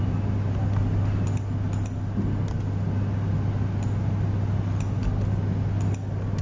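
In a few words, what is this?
computer mouse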